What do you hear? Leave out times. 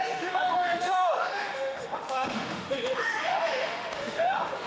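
Voices calling out loudly during a Kyokushin karate fight.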